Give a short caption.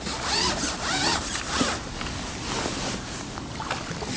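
Fixed-spool fishing reel being wound in short turns as a hooked fish is played, a zip-like whirring with wavering tones.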